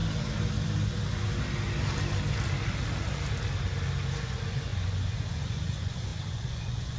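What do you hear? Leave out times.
A steady low engine hum, like a motor vehicle running at idle.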